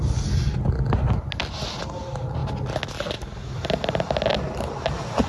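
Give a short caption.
Handling noise from a handheld camera moving over a countertop.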